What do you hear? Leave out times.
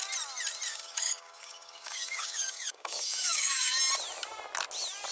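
Corded hand-held power tool, fitted with a cutter bit ground from a chisel, countersinking a bolt hole in a wooden deck beam.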